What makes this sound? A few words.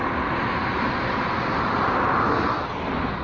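car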